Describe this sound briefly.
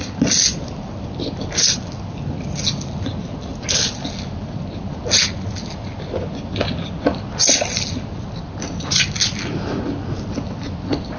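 Close-miked chewing and crunching of crispy glass noodles (funchoza) with chicken and vegetables.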